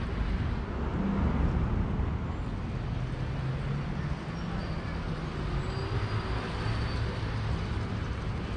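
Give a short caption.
Urban road traffic: a steady low rumble of motor vehicles.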